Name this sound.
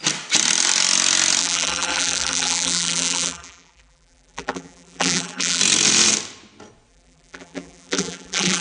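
impact wrench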